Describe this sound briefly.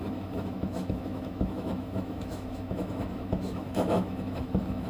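Pen writing on a sheet of paper, a run of short, irregular scratching strokes as words are written out.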